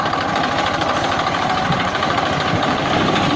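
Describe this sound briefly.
Massey Ferguson 1035 DI tractor's three-cylinder diesel engine running as it drives, pulling a loaded trailer.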